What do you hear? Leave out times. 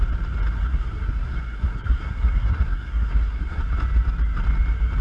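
Motorcycle riding at speed: heavy wind buffeting on the microphone over the steady drone of the bike.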